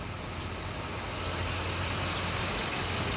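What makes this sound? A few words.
vehicle engine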